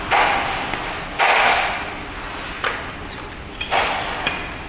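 Handling noise from pendant-lamp parts and their cable being moved about on a tiled floor: three short bursts of rustling and scraping, the loudest about one and a half seconds in, with a few light clicks.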